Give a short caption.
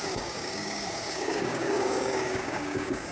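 Handheld immersion (stick) blender running in a large stainless stockpot, puréeing thick, chunky acorn squash soup; a steady motor whir with a few sharp knocks along the way.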